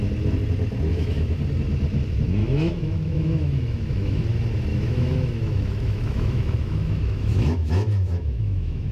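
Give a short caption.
A stripped-out race car's engine heard from inside the cabin, revving up and down over and over. A few short knocks come through as the car moves.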